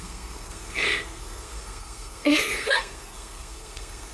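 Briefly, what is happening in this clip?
Four short, breathy sounds close to the microphone.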